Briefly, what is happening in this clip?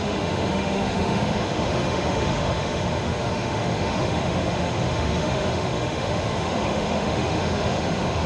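Steady loud noise of an L-29 Delfín jet trainer in flight heard from inside its cockpit: the single turbojet running together with the rush of air over the canopy. A faint high whine in the engine sound drifts slowly up and down in pitch.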